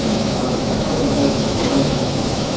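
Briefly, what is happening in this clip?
Steady hiss of stovetop stir-frying: chopped vegetables cooking in an iron kadai on a gas burner as they are stirred with a spatula.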